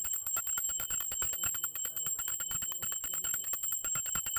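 Small brass puja hand bell (ghanti) rung rapidly and continuously for an aarti, a fast even stream of strikes under a steady high ringing.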